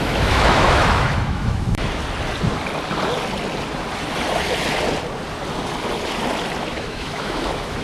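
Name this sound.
ocean waves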